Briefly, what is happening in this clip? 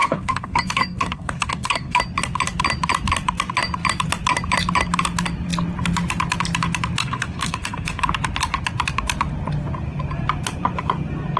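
Chopsticks whisking egg yolk and beer in a clear cup: quick runs of rapid clicking taps against the cup's side, with a slight ring.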